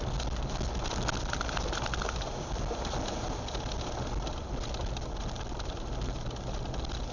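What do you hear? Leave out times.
Land Rover driving off-road, its engine running steadily under a heavy low rumble, with frequent small knocks and rattles.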